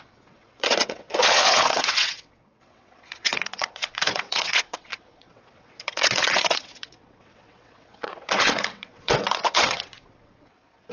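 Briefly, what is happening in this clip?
A car tyre rolling over and crushing a run of objects one after another.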